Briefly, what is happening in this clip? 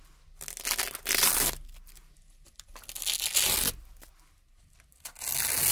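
Small Velcro (hook-and-loop) strips peeled off a board one after another: about a dozen short, crisp ripping sounds with brief pauses between.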